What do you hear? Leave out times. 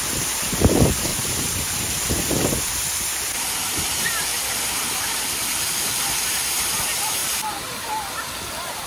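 Fountain water splashing from jets and cascading over a stone ledge into the basin: a steady rushing.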